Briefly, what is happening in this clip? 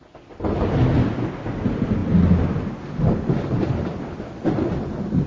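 Thunder.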